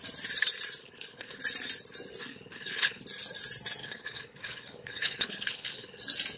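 Steel nunchaku spun in wrist rolls, its chain rattling and clinking in quick, irregular clicks.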